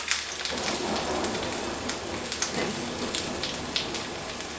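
Whole cornmeal-coated rabbitfish frying in a little oil in a pan, a steady crackling sizzle, with a few light clicks as metal tongs turn the fish.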